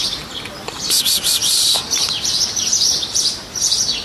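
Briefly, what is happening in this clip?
Small birds chirping over and over.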